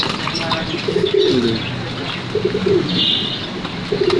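Doves cooing: a low, gliding call repeated about four times, with a short burst of small-bird chirping about three seconds in.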